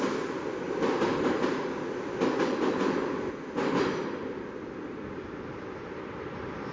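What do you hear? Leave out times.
R62A subway train pulling out of the station and running out along the platform: a dense rumble of wheels and motors.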